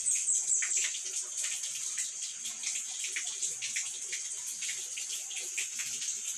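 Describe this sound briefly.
Water pouring and splashing from a spring-fed bathing spout.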